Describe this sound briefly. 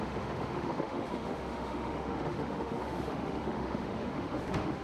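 Shantui crawler bulldozer's diesel engine running steadily under load as it pushes dirt, with a low drone and a slightly wavering engine note.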